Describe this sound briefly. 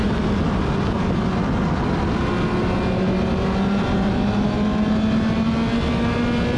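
Mini stock race car's engine running at full race pace, heard from on board.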